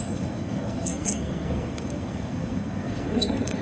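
Chalk squeaking on a blackboard while writing: a short high squeak right at the start, two more about a second in, then a few faint chalk taps over a low room hum.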